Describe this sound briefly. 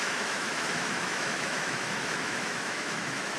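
Thunderstorm: steady rain falling throughout.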